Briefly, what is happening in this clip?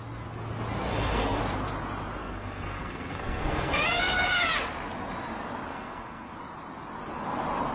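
A vehicle engine running with a steady low hum, over a haze of outdoor noise.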